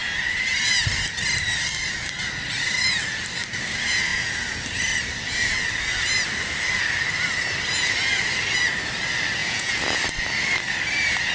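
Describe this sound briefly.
A large flock of seabirds calling all together: a dense, unbroken chorus of many overlapping cries.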